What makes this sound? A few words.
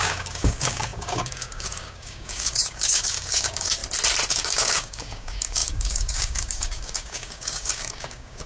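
card pack wrapper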